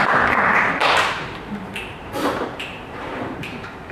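Hall room noise: a short noisy burst in about the first second, then scattered light taps and clicks as the band waits to start.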